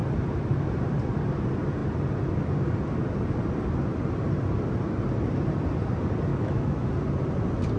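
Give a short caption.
Steady cabin noise inside an Airbus A330-900neo in flight: an even, low rush of airflow and engine drone that does not change.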